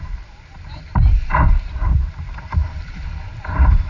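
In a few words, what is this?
waves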